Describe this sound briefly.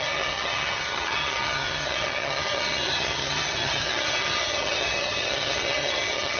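Small cheap robot vacuum cleaner running on its own on a hard tile floor: the steady buzzing hum of its small motors.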